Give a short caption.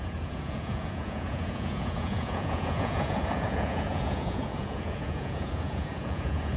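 Freight cars of a long freight train rolling past.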